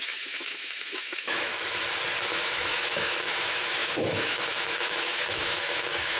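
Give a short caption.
Chopped onion-flower stalks sizzling steadily as they fry in a nonstick pot, stirred with a wooden spatula.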